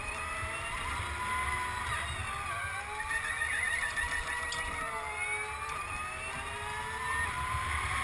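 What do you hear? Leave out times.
Go-kart motor running at speed, its pitch rising and falling as the kart speeds up and slows through the corners, with low rumbling wind noise on the helmet-mounted microphone.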